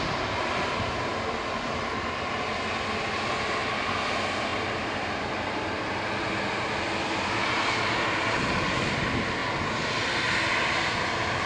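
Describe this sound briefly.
Airbus A220-300's twin Pratt & Whitney PW1500G geared turbofans running at taxi power as the airliner rolls off the runway onto the exit taxiway and past.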